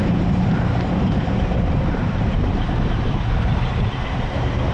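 Wind noise on the microphone and tyre rumble from a bicycle riding along a concrete sidewalk: a steady low rumble with no distinct events.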